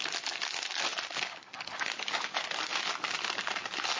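Shiny plastic wrapper of a packaged croissant crinkling and crackling as hands handle it, in dense quick crackles that ease briefly about one and a half seconds in.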